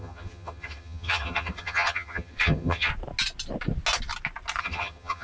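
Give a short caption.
Packaging being handled on a tabletop: irregular rustling and scraping with light knocks and taps as grip-tape sheets, a foam insert, a flat metal case and the box are picked up, shifted and set down.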